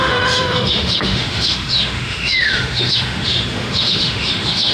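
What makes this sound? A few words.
chicken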